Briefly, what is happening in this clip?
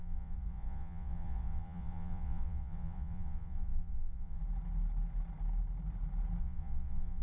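Toyota FJ Cruiser's 4.0-litre V6 running at a steady cruise on a snow-covered road, mixed with tyre and wind rumble on a camera mounted outside the vehicle. The sound is a loud, even low rumble with a steady mid-pitched drone and no sudden changes.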